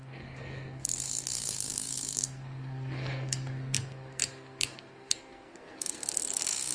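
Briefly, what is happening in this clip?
Zebco 733 Hawg spincast reel's drag buzzing as line is pulled off against it in two long pulls, with single sharp clicks between them. The drag, rebuilt with new fiber drag washers, is paying out smoothly.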